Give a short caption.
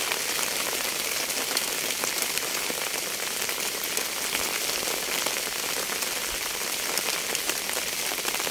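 Steady rain falling: a dense, even patter of raindrops that holds the same level throughout.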